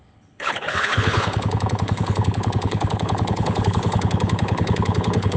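Yamaha Vega Force fuel-injected single-cylinder motorcycle engine, electric-started: it cranks briefly, catches about half a second in, then idles with a rapid, even ticking like a noisy valve chain. The valve chain and piston are already new, and the mechanic tentatively blames the piston.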